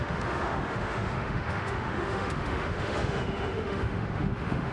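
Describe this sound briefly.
Bicycle tyres humming on pavement with wind rushing over the bike-mounted microphone during a ride.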